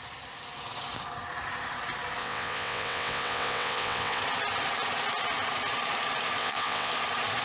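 Ford Fusion V6 engine idling under an open hood: a steady hiss with a few held tones, growing steadily louder, with a faint single click about a second in.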